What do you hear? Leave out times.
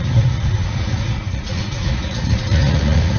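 A Ford 302 (5.0 L) V8 in a Fox-body Mustang fires on the first try and runs steadily. The distributor has just been reinstalled with the rotor pointed at cylinder #1 at top dead center on the compression stroke, so spark, fuel and timing line up.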